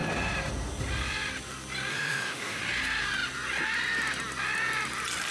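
Great green macaw chicks screeching in the nest: about seven harsh, grating squawks, one roughly every second, in alarm as a climber reaches the nest hole.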